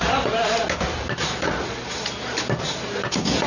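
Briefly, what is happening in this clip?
Heavy cleaver chopping goat meat on a wooden log chopping block: repeated sharp strikes at an irregular pace. Goats bleat and people talk in the background.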